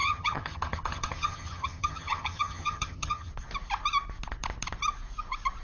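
Marker pen squeaking and tapping on a whiteboard: short squeaky strokes mixed with quick taps, getting quieter a little past halfway.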